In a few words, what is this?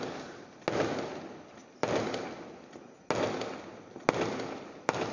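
fireworks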